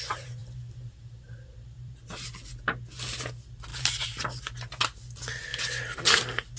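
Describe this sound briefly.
Sheets of Florentine decorative paper rustling and sliding as they are handled one after another, in short irregular strokes, over a low steady hum.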